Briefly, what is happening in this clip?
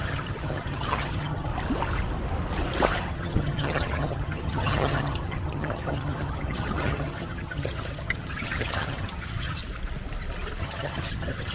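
Kayak paddling on a calm canal: irregular splashes and drips of water off the paddle blades with each stroke, over a steady low rumble.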